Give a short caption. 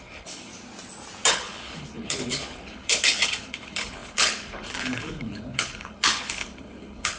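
Sharp, irregular clicks and clacks of the metal and plastic parts of a Samsung Slim Fit wall mount (WMN-B50EB) being handled and fitted together.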